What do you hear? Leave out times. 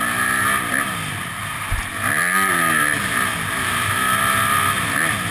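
Yamaha motocross bike's engine being ridden hard.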